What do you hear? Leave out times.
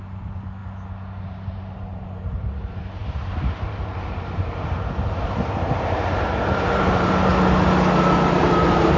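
Highway traffic passing.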